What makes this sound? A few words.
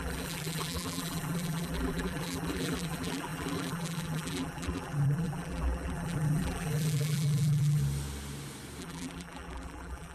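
diesel train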